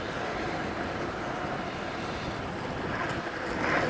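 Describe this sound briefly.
City street traffic noise picked up by a small built-in camera microphone: a steady rumble and hiss of passing vehicles.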